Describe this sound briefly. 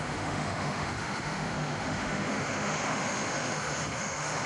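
McDonnell Douglas MD-80-series jet airliner passing low on landing approach.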